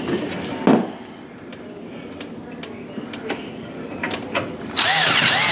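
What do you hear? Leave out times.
DeWalt cordless drill driving a screw into the oven door's hinge bracket: a few clicks and taps as the screw is set.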